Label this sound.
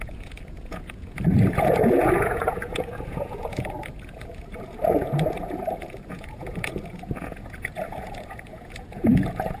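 water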